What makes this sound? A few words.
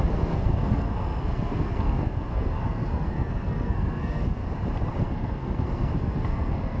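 wind noise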